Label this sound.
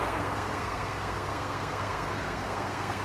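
traffic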